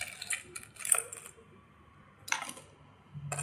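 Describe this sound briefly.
Beads and small gems clattering as a spoon scoops them from a bowl and tips them into the cells of silicone push-pop fidget toys.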